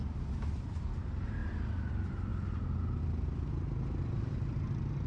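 Street traffic with motorbike engines running close by, a steady low rumble.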